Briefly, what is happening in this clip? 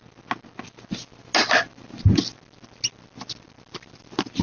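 A stack of glossy Bowman Chrome baseball cards being handled and flipped through: faint scattered ticks and slides of card against card.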